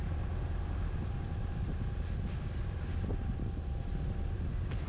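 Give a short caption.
A 4WD's engine and tyres rumbling steadily as it drives slowly along a wet dirt and gravel track.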